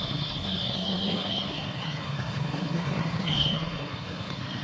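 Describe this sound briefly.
Busy city road traffic: a steady mix of motorcycle, auto-rickshaw and car engines.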